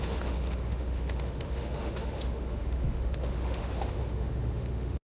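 Steady low rumble with faint scattered crackles, picked up by the onboard camera of a crashed DJI F550 hexacopter lying in dry leaves; the sound cuts off suddenly about four and a half seconds in.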